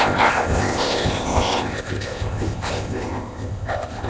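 RC car (Arrma Kraton) driving on concrete: an uneven scraping, rasping noise of tyres and drivetrain, dropping off about three seconds in.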